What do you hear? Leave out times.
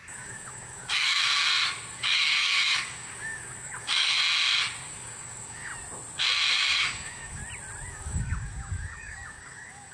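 Sulphur-crested cockatoo screeching.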